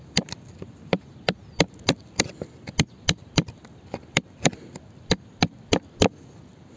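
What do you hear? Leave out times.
A metal tool tapping and chipping at rock.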